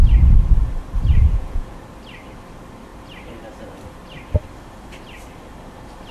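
A Toyohashi Railway 3200-class tram, heard from on board, rumbling along and then falling quiet about one and a half seconds in as it comes to a stop. A single knock sounds about four seconds in. A faint high chirp, falling in pitch, repeats about once a second.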